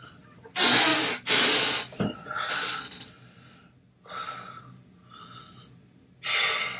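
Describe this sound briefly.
A man's audible breathing close to the microphone: about six separate noisy breaths.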